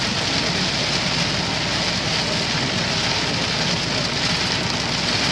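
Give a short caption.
Heavy rain hissing steadily on a vehicle's windshield and body, heard from inside while driving, over a low steady hum.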